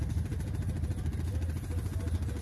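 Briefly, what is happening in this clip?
ATV engine idling steadily close by, with a low, even running note and no revving.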